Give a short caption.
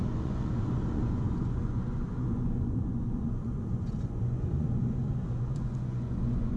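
Audi A3 1.4 TFSI's turbocharged four-cylinder petrol engine and tyre rumble heard from inside the cabin while driving.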